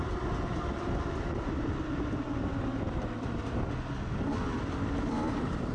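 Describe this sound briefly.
Enduro motorcycle engine running hard under acceleration, its pitch climbing and dropping again and again.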